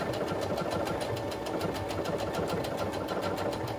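Baby Lock Lyric computerized sewing machine stitching at a steady, fast, even rhythm of needle strokes. It is running cleanly with the bobbin reseated, and the stitches are forming properly.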